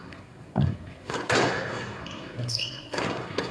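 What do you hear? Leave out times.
A squash rally.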